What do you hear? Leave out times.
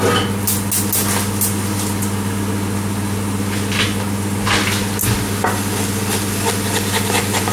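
Kitchen clatter of a frying pan being handled: scattered clicks and knocks over a steady low hum.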